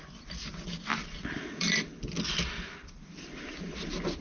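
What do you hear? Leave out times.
Small metal brake caliper hardware (Brembo pad clips and pins) clinking and jangling together while being rubbed clean inside a cloth towel, with the towel rustling. Irregular light metal clicks come and go throughout.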